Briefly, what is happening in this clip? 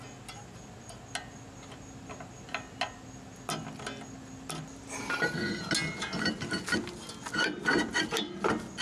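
Metal-on-metal brake work.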